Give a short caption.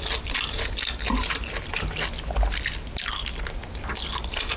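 Close-miked eating.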